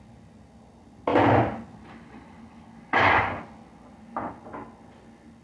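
Two loud thuds about two seconds apart on a cutting board as a rack of pork ribs is cut and handled with a knife, followed by two faint clicks.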